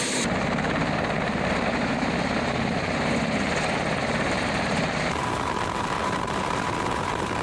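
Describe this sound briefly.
Helicopter turbine engines and rotor running steadily, the sound changing abruptly at several cuts between shots. It is loudest.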